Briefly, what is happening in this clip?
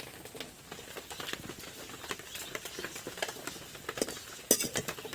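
A metal spoon clinking and scraping against a cooking pan as rui fish curry is scooped out, with irregular knocks and the curry sizzling in the pan.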